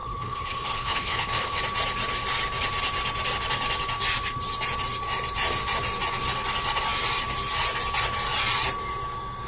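Fast back-and-forth rubbing on paper as a charcoal drawing is worked over by a gloved hand, a dense run of quick hissing strokes that stops about nine seconds in.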